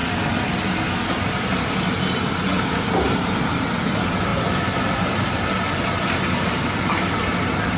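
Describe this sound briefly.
Steady low rumble with hiss from a large pot of milk tea boiling hard over a burner.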